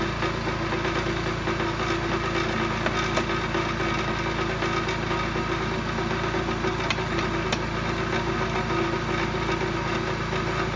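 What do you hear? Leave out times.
Trencher's small engine idling steadily, with sharp mallet blows on the arm's hinge pin: a few scattered strikes.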